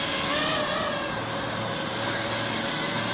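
FPV drone in flight: a steady propeller buzz with a high whine that wavers up and down in pitch about half a second in.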